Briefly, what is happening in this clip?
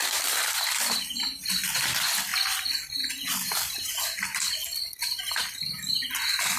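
A steady high chirring, as from night insects, that breaks off and on, with rustling and crackling through vegetation.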